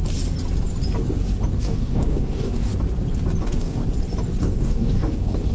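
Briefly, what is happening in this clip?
Jeep Liberty (KJ) crawling up a rough, rocky dirt track, heard from inside the cab: a steady low engine and drivetrain rumble with irregular knocks and rattles as the tyres and suspension go over stones.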